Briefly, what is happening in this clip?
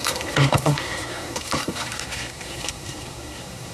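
Cardstock being handled: a paper panel rubbed and slid into place on a card base, with a few soft scrapes and light taps.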